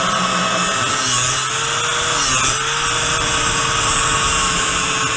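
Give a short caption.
Handheld angle grinder with a cutoff wheel cutting through a steel bolt.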